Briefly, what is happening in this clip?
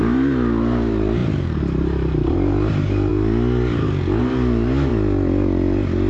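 Gas Gas EX250F four-stroke single-cylinder dirt bike engine under race load, its pitch rising and falling over and over as the rider works the throttle and gears.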